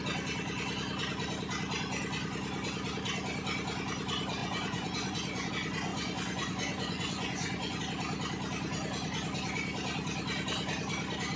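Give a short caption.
An engine idling steadily, its speed unchanging.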